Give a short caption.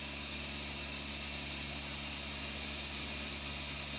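Loud, steady hiss of compressed air blasting from a hose nozzle to blow dust off the road surface before blacktopping, over the steady hum of the towed XA 187 portable diesel air compressor.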